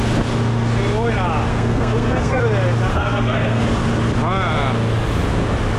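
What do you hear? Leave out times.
Motorboat underway at speed: wind buffets the microphone over the rush of water along the hull, with the engine's steady low hum underneath.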